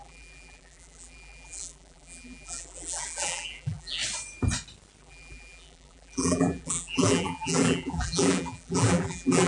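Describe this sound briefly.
Scissors cutting through cotton print fabric on a padded table.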